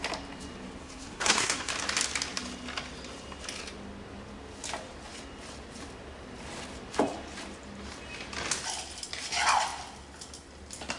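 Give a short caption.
Irregular rustling, clicking and clattering of plastic containers being handled while bark chips and potting mix are scooped into a clear plastic pot.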